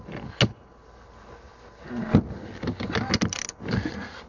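Ratchet wrench and socket working a hose fitting on a hydraulic top link: scattered metal clicks and clinks, the sharpest about two seconds in.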